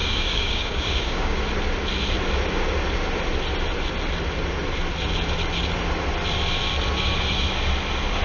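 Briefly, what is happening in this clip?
Sport motorcycle cruising at steady speed.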